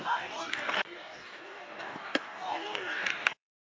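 Scattered voices of players and spectators calling out at a baseball field, with two sharp knocks in the second half. The sound cuts off suddenly about three and a half seconds in.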